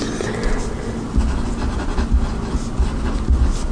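Pen writing on paper, faint irregular scratching strokes as an equation is written, with a few soft low knocks of the pen and hand on the desk.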